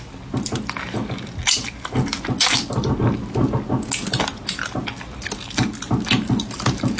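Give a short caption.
Wet eating sounds from a cooked softshell turtle in sauce being pulled apart by hand and its meat and skin sucked and chewed: many sharp wet clicks, smacks and slurps throughout.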